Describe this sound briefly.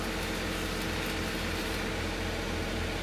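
Stick-welding arc crackling and sizzling on a 4-inch steel pipe joint.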